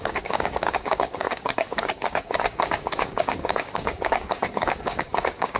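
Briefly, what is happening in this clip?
Tennessee Walking Horse mare's hoofbeats in a quick, even, unbroken rhythm as she is ridden at a gait.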